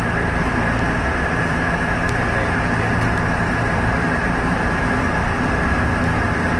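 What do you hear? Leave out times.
Nishitetsu electric commuter train heard from inside the front car: steady running hum and rumble with a thin high tone as the train pulls away from a station and picks up speed.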